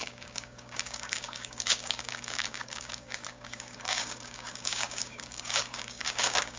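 Foil wrapper of a trading card pack crinkling and crackling as it is handled and pulled open by hand, in irregular rustles throughout.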